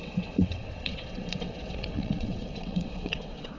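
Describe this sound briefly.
Underwater sound picked up by a submerged camera: a low rumbling water noise with scattered short clicks and crackles.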